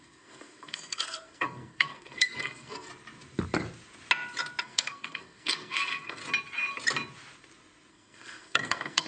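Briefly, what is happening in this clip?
Old front brake pads being worked out of a caliper carrier by hand.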